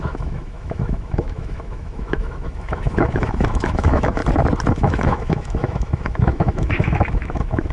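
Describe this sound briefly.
Siberian husky running over grass with a camera strapped to it: dense, uneven thumps and rustling as its footfalls jolt the camera and mount.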